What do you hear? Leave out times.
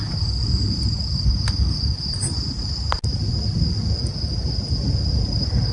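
Crickets trilling steadily in a faint, high, continuous chirr.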